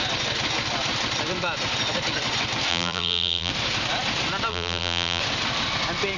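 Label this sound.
traffic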